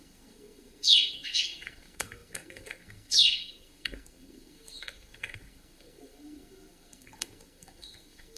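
A bird chirping: three short high calls, each falling in pitch, in the first half, with scattered computer keyboard and mouse clicks.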